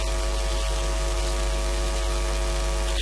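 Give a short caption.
Steady electrical mains hum and buzz with a faint hiss and the odd light crackle.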